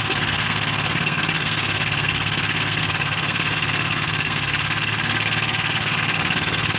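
A small engine on the fishing boat running steadily at constant speed: an even, unbroken hum.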